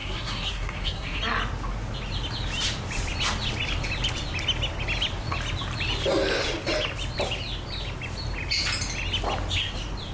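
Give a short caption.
Ducklings peeping over and over in short, high calls, with a few louder, lower calls breaking in now and then.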